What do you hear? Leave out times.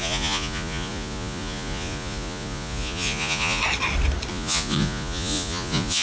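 Fine-tip glue bottle's nib scratching lightly across cardstock in quick strokes as glue lines are drawn, in two spells.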